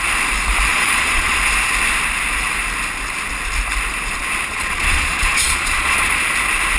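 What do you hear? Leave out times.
Wind rushing over a helmet-mounted action camera as a downhill mountain bike runs fast over cobblestones, with gusty buffeting, a steady rumble and a few sharp knocks from the bike rattling over the stones.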